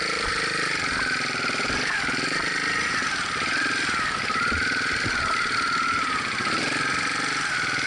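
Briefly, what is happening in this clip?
Trials motorcycle engine running at low revs, the throttle opened and closed so the engine note keeps rising and falling as the bike is ridden slowly over rough ground, with short knocks throughout.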